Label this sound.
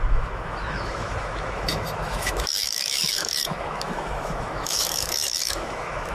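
fishing reel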